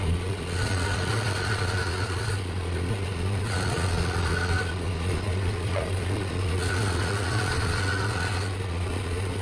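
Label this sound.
wood filing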